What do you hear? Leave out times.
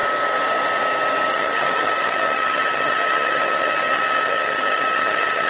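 Handheld heat embossing tool running steadily: fan motor whine over the rush of blowing hot air, used to melt gold embossing powder on a cardstock tag.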